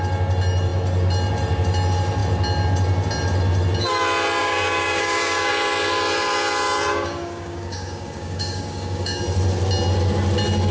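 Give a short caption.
Diesel locomotive's air horn sounding the grade-crossing signal: long, long, short, long.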